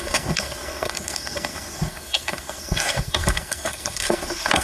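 Irregular knocks, taps and light scraping of cardboard boxes being handled, opened and set down on the ground, with the loudest knock near the end.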